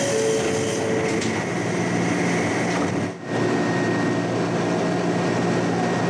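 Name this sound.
train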